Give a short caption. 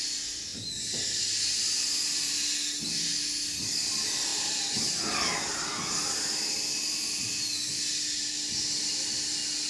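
Three-axis motion platform running test moves: a steady mechanical hiss with whining tones that rise and fall as the actuators drive the deck, over a low steady hum.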